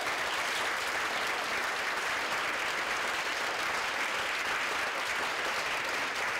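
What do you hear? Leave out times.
Audience applauding, a loud, steady round of clapping.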